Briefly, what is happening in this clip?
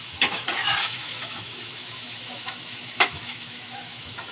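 Scrambled egg with sardines frying with a steady low sizzle in a frying pan, while a metal spatula scrapes and clicks against the pan at irregular intervals as the food is stirred and scooped out.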